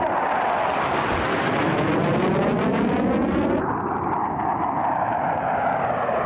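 Loud jet noise of F-16 fighters flying past, with a slow sweeping shift in tone as they go by. The sound changes abruptly about three and a half seconds in as another pass takes over.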